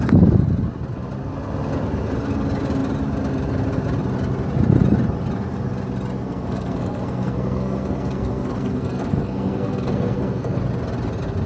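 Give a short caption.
Vehicle engine running steadily at low speed, heard from inside the cab.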